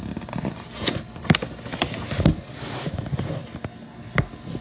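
Pages of a hardcover picture book being turned by hand: paper rustling with a few sharp taps and knocks from handling the book close to the microphone, the loudest tap about halfway through.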